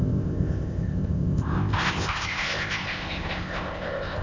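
Motorcycle engines running at idle, then from about two seconds in a loud scraping rush: a motorcycle's tire sliding out on gravel and the bike skidding down on the road.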